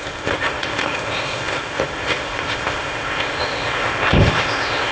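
A sports car door shut with a single heavy thud about four seconds in, after a few faint clicks over low background hiss.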